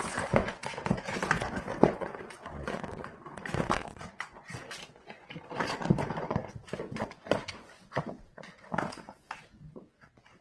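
Plastic ball-track cat toy clattering and rattling as a kitten bats the ball around the track and scrambles against the plastic: irregular knocks and rolling rattles that start suddenly and thin out near the end.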